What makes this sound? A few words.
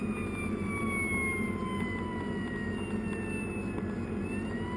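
fire engine siren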